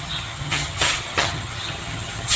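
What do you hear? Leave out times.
Low pulsing hum with a few faint clicks and knocks, small kitchen handling noises while a wok of vegetables cooks on a gas stove.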